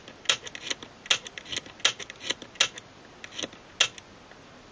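Seikosha leaf shutter of a Mamiya Sekor 65mm f/6.3 lens being cocked and fired by hand five times in quick succession, each release a sharp click, with fainter clicks of the cocking between. It is being fired again and again to check whether it sometimes fails to open.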